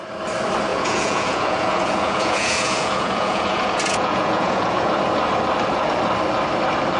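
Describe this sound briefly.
Lock forming machine running, its motor-driven forming rollers rolling galvanized sheet metal into a drive-cleat strip: a steady mechanical whir with metal rattle.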